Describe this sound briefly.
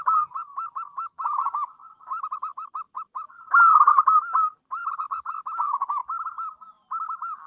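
Zebra dove (local perkutut) cooing.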